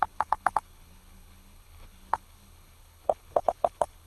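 Computer keyboard keystrokes clicking: a quick run of five in the first second, a single one about two seconds in, then four in quick succession near the end.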